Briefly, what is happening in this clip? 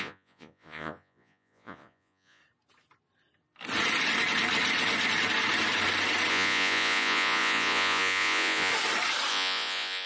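Power drill driving a hole saw to widen a bolt hole in metal, in two runs.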